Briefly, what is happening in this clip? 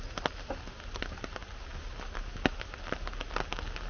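Rain falling on an umbrella held overhead: irregular taps of single drops, some much louder than the rest.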